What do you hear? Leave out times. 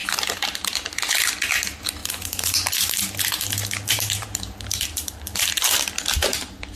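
Foil wrapper of a Magic: The Gathering collector booster pack crinkling and tearing as it is opened by hand and the cards are pulled out.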